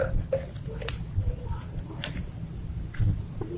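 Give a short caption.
Hands crushing and squeezing spinach leaves in water inside a plastic dipper.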